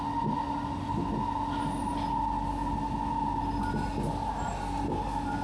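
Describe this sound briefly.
SMRT C151B train running, heard from inside the car: a traction-motor whine falls slowly in pitch as the train slows, over a steady low hum and rumble, with scattered clicks of wheels over the track.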